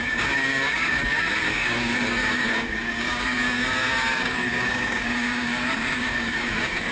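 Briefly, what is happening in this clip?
1980 Honda CR125R's single-cylinder two-stroke engine at race speed, revving up and down through gears and corners. A few hard knocks come through.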